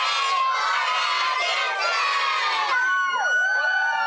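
A class of young children shouting a greeting together at the top of their voices, a long group shout that breaks into scattered cheers and whoops about three seconds in.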